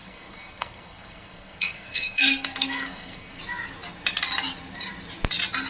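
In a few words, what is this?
ladle stirring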